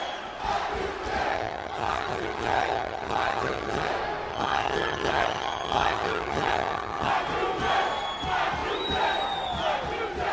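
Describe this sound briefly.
Large arena crowd cheering and shouting throughout, a steady dense din. Long, high-pitched tones ring out over it several times.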